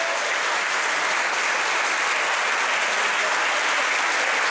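Audience applauding steadily, greeting the announced result of the fight.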